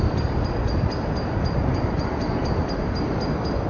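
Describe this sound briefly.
Steady outdoor ambient noise of a city park at dusk.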